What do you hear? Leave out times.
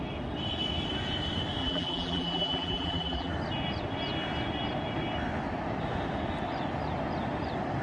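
Passenger train rumbling steadily across a steel truss rail bridge, growing slightly louder.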